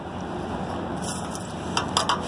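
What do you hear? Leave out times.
Metal wrench clicking and scraping against the steel tensioning head and bolt of a mobile home tie-down strap, in scattered short clicks and brief scrapes as it is fitted and worked on the bolt.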